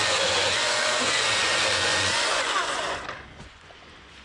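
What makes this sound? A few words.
chainsaw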